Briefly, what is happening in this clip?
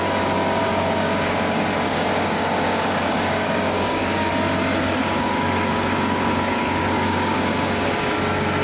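Honda CBR600 F3's inline-four engine running steadily, with a slight change in pitch here and there.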